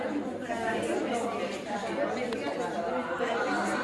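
Overlapping chatter of many people talking at once in small groups in a lecture hall.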